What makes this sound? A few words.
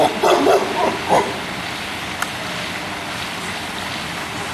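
voice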